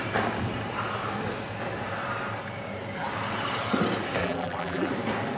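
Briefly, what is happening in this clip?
RC model cars driving laps on an indoor floor track, their motors and tyres making a steady running noise.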